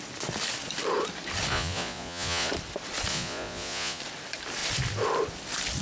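Footsteps and the brushing of leaves and stems as someone pushes through dense undergrowth, with a rustle every half second or so. A heavy out-breath comes about half a second in and another near the end, from a man overheated by the walk.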